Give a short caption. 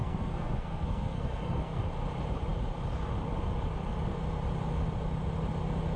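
Single-cylinder 97cc motorbike engine running at a steady cruise while riding, a constant drone over a low rumble.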